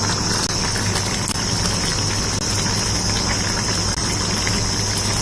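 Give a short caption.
Shukto, a mixed-vegetable curry in a milky gravy, simmering in a kadai over a turned-down gas flame: faint, steady bubbling and hiss.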